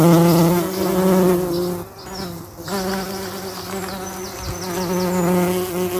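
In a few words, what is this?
bee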